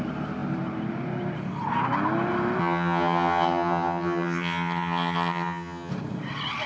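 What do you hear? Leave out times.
Toyota Cresta's JZ straight-six engine revving hard as the car drifts, tyres squealing and skidding.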